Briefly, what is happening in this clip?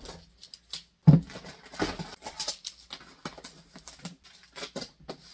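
Cardboard shipping box being handled on a table: scattered taps, rustles and scrapes.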